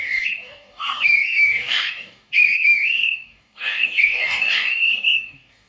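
Pet bird chirping in quick runs of short, repeated up-and-down notes, about five runs with brief pauses between them.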